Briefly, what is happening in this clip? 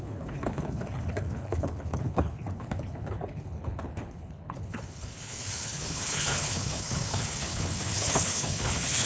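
Steam hissing from a 15-inch-gauge steam locomotive, in long spells that stop and start again, over a low rumble with rattles and clicks.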